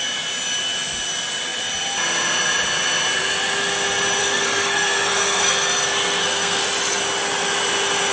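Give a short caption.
Motors of a home-built CNC milling machine and its dust extraction running steadily.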